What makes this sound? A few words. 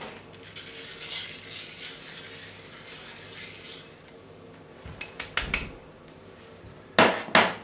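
frying pan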